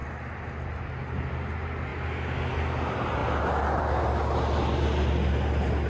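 A passing vehicle: broad engine and road noise builds to a peak about halfway through and fades again, over a steady low hum.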